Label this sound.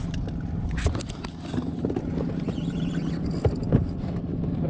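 handling knocks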